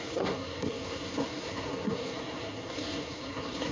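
Cardboard box being handled and turned on a worktop: a handful of soft knocks and scuffs, the loudest about half a second in.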